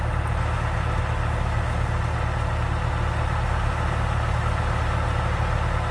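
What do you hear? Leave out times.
A truck's engine idling steadily beside the car-hauler trailer.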